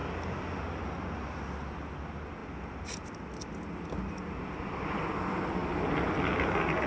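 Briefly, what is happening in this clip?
Background road traffic.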